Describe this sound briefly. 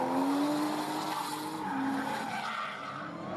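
BMW E36 drift car with a turbocharged Toyota 1JZ straight-six engine, revving up and down again and again while it drifts, its rear tyres squealing and skidding.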